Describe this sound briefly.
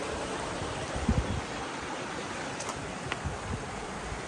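Shallow stream running over rocks: a steady rushing of water that slowly grows fainter.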